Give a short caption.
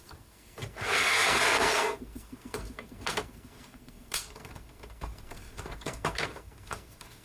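The plastic front bezel of a Samsung Syncmaster 225BW LCD monitor being pried off by hand: an irregular string of sharp clicks and snaps as its clips release.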